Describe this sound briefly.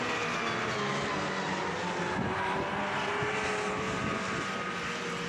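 Snowmobile engines running at speed, their note rising and falling.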